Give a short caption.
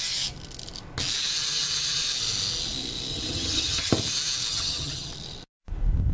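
Small wind-up toy penguin: its clockwork key is wound in a few separate ratcheting bursts.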